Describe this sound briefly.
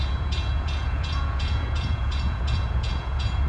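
Diesel freight train approaching in the distance: a steady low rumble under the fast, even ringing of a grade-crossing bell.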